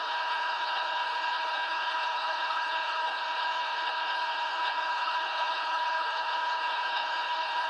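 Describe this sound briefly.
Hornby Class 60 model's DCC sound decoder playing its Howes diesel engine sound through a small speaker, with the locomotive standing still: a steady pitched whine.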